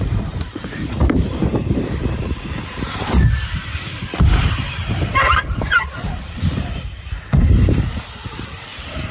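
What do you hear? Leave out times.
BMX bikes riding a wooden ramp track: tyres rumbling over the wooden surface, with several sharp knocks from wheels landing and striking the ramps.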